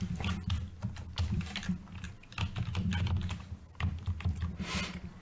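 Computer keyboard typing: irregular key clicks as a word is typed and a typo corrected.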